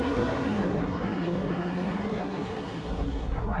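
Engine of a lifted Jeep Cherokee driving over sand: it climbs in pitch under throttle, drops back about a second in, then runs steadily. Near the end it gives way to the lower, steady rumble of a vehicle heard from inside its cab.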